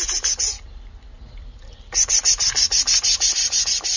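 A cat crunching dry kibble, chewing in quick crisp bites about six a second. The crunching stops about a second in, then starts again after a pause of about a second and a half.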